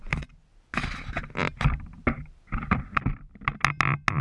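Close, irregular knocks, clicks and rubbing scrapes right at the microphone, the sound of the camera and its mount being handled and bumped.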